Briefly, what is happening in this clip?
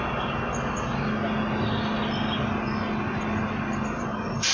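Refuse collection truck's diesel engine running steadily at a distance, with a few faint bird chirps.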